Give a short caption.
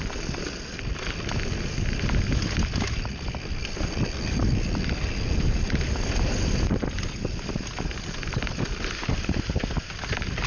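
Downhill mountain bike descending a rough dirt and rock trail, heard from a camera riding on the bike or rider: wind buffeting the microphone and tyres rumbling over the dirt, with frequent sharp knocks and rattles from the bike over bumps.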